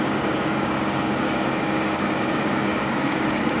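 Trailer refrigeration unit with a Yanmar diesel engine running steadily: a constant drone with a faint, unchanging hum.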